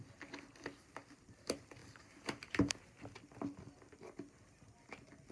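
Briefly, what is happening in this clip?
Hard plastic lid of a slime tub clicking and knocking irregularly as hands pry at it, still stuck shut.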